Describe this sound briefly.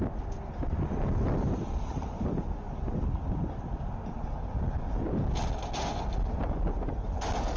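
Wind buffeting the microphone over steady bridge traffic rumble.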